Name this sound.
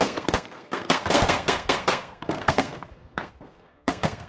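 machine gun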